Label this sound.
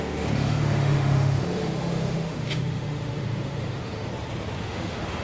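road traffic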